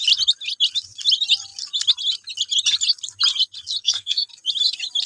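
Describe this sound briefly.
A crowd of desi chicks peeping nonstop, many high chirps overlapping.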